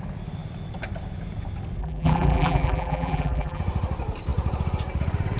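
Motorcycle engine running at a low, steady idle, then louder and faster about two seconds in as the bike rides off. The sound cuts off suddenly near the end.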